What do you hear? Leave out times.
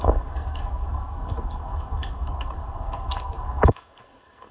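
Scattered light clicks and taps, with a few sharper knocks, from hands working walnut-filled dough on a wooden board, over a low steady rumble.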